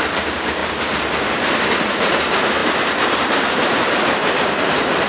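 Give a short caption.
Freight cars rolling past at speed: a steady rumble of steel wheels on the rails with a running clatter of clicks as the wheels cross the rail joints.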